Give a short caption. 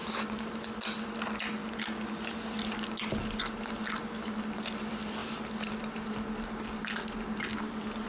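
Close-up sounds of a person eating braised pork hock stew and rice by hand: wet chewing, lip smacks and scattered clicks of mouth and fingers, over a steady low hum.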